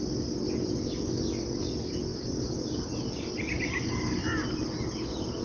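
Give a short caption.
Steady high-pitched insect drone over a low background rumble.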